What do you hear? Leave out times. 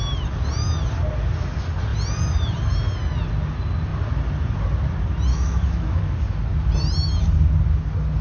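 Young kittens mewing.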